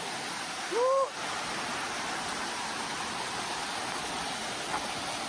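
Rushing water of a rocky mountain creek flowing over stones, a steady rush. About a second in, a brief rising call stands out as the loudest sound, and a small click comes near the end.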